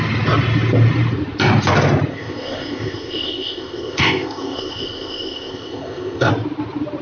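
Tailor's scissors cutting through cloth, with the cut fabric then lifted and shifted on the table: a few short, sharp snips and rustles, the loudest about one and a half seconds in.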